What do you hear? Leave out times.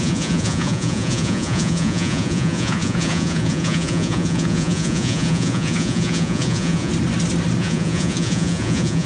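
Ecohog Airhog EH-81 air suction separator running: a steady low hum under rushing air, with a dense patter of small ticks, as it pulls the superlight fraction out of construction and industrial waste.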